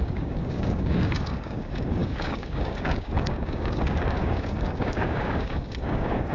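Mountain bike descending a rough dirt singletrack: tyres running over dirt and stones and the bike clattering with many irregular knocks over the bumps, over a steady low rumble of wind on the GoPro's microphone.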